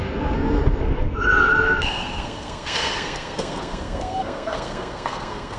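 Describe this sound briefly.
Roller hockey play heard up close: a steady rumble of inline skate wheels rolling on the rink floor, broken by many sharp clacks of sticks and puck and thuds against the boards.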